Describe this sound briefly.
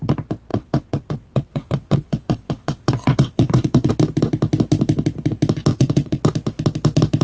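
Fingertips and nails tapping rapidly on a stiff white board, a quick run of light taps and scratches.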